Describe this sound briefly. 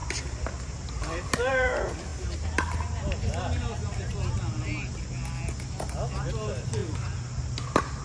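Pickleball paddles striking the hollow plastic ball in a rally.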